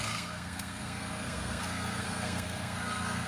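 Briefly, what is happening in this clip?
Water pump for the fishing pond running steadily, a constant low mechanical hum.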